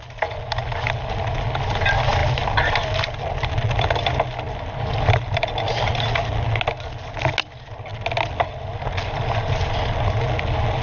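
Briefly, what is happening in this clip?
Mountain bike riding fast down a dirt woodland singletrack: wind rumbling on the bike-mounted camera's microphone, tyres rolling and crunching over the dirt, and constant clicks and knocks as the bike rattles over roots and debris.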